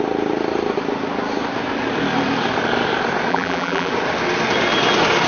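Street traffic noise: a vehicle engine running over a steady din.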